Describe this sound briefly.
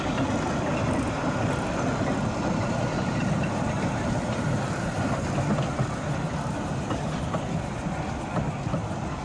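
Narrow-gauge steam locomotive running.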